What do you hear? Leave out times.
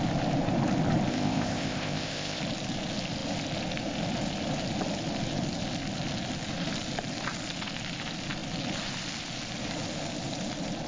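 Skin-on whitefish fillet sizzling steadily in a hot pan, a dense crackling hiss.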